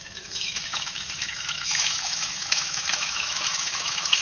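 Raw egg sizzling and spattering in a spoonful of hot oil in a nonstick pan, a crackling hiss with many small pops that grows louder about two seconds in.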